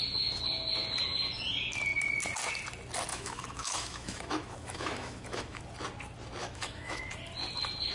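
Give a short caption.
Close-up eating sounds: wet chewing and lip-smacking clicks as rice is eaten by hand.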